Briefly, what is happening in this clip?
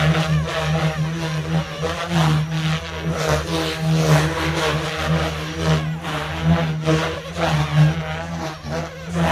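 Goosky S2 electric RC helicopter.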